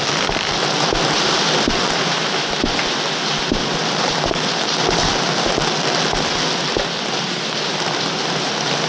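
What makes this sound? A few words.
dripping water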